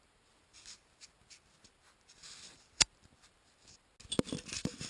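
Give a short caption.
Dry leaf litter and brush rustling and crunching under slow footsteps.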